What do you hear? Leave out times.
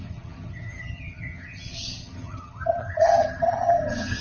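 Birds calling: chirping.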